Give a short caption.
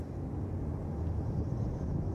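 Boeing 777-200ER twin jet engines at takeoff thrust during the takeoff roll, heard from afar as a steady low roar.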